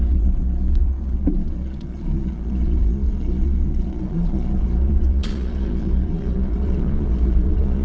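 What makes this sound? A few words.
motor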